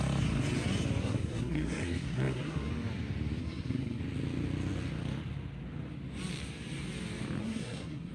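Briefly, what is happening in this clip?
Dirt bike engine on a motocross track, its pitch rising and falling as the rider opens and closes the throttle.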